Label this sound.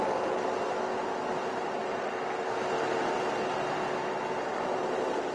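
truck engine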